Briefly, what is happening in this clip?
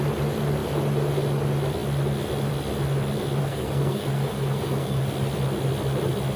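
A Lazair ultralight's twin engines and propellers drone steadily in cruise flight, heard from the open cockpit with air rushing over the microphone.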